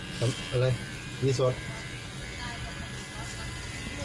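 Electric hair clipper buzzing steadily, with a few short spoken words in the first two seconds.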